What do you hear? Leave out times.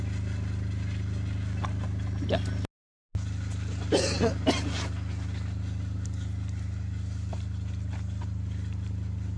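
A steady low mechanical hum runs throughout.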